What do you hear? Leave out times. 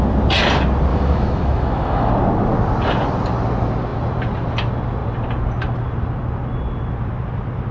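Heavy diesel truck engine of a Peterbilt car-carrier rig running at idle, a steady low rumble.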